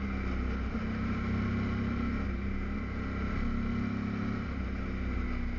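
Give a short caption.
Kawasaki Z800's inline-four motorcycle engine under way, its pitch rising and falling with the throttle and dropping sharply several times as the rider shifts or rolls off. Wind rushes over the camera throughout.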